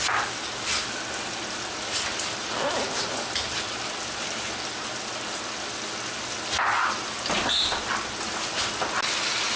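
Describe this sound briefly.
Scattered knife clicks and taps on a wooden cutting board.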